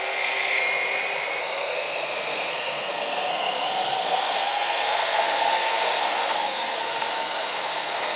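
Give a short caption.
Airbus A319-131 airliner's two IAE V2500 turbofan engines spooling up to takeoff thrust for the takeoff roll.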